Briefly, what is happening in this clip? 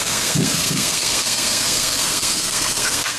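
Sausage patties sizzling in a frying pan, a steady hiss.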